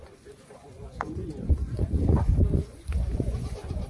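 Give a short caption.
A goat bleating.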